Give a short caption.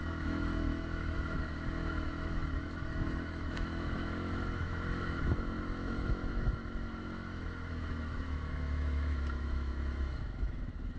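Single-cylinder four-stroke dirt bike engine running under throttle on a trail.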